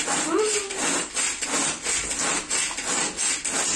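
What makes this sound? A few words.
knife cutting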